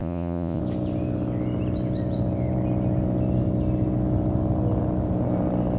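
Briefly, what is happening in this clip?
Early propeller aeroplane's piston engine droning steadily and growing gradually louder.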